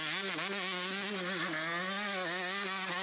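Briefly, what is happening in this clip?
Enduro dirt bike engines racing through deep beach sand, revving hard with the pitch wavering rapidly up and down as the riders work the throttle.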